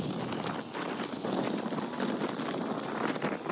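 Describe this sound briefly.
Wind buffeting the microphone on a moving motorbike, over the rush of the ride.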